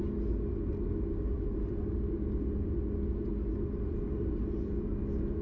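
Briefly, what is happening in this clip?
Steady, even rumble and hum of a Boeing 737 MAX 8's CFM LEAP-1B engines and airflow, heard inside the passenger cabin.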